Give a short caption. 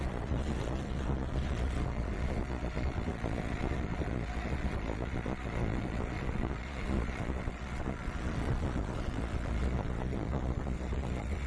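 Steady rumble of an auto-rickshaw under way, heard from inside its open passenger cabin: the three-wheeler's engine and road noise in traffic, with wind buffeting the microphone.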